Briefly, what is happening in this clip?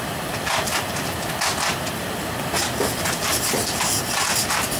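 Irregular light clicks and taps of fingers bending a thin wire sling hook and handling a small wooden-stick model trebuchet.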